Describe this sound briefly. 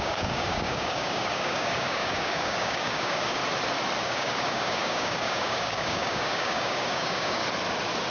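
Shallow creek rushing over and between rocks and spilling down a small cascade, a steady rush of water.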